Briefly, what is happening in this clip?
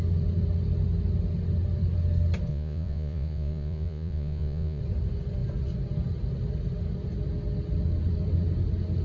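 Steady low rumble in the cabin of an Airbus airliner taxiing slowly, its jet engines running at low power, with a faint steady hum over the rumble.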